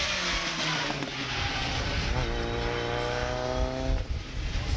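Mitsubishi Lancer Evolution race car's turbocharged four-cylinder engine running hard as the car passes. About two and a half seconds in, the revs dip briefly, then climb steadily for about a second and a half.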